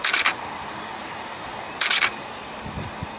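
Camera shutter firing in two short bursts of rapid clicks, a little under two seconds apart.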